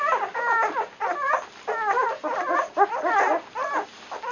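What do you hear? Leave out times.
A litter of ten-day-old German Shorthaired Pointer puppies squeaking and whimpering while nursing: a near-continuous chatter of short, high squeaks from several pups at once.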